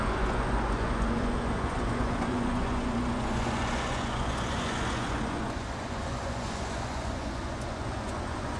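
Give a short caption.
Steady street traffic noise with a low rumble of vehicles.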